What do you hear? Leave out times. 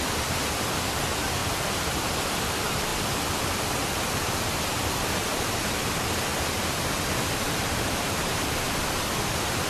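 Steady pink noise: an even hiss with no tones and no change in level, the masking layer of a subliminal audio track.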